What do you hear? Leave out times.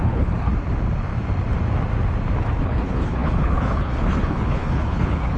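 Honda Clubman motorcycle's engine running steadily, heard from a rider-mounted camera mic, with wind noise mixed in.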